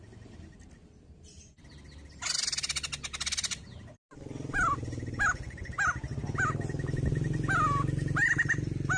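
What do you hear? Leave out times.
White-crested laughingthrush calling.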